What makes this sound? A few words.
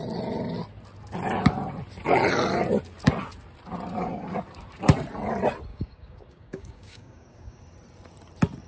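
dog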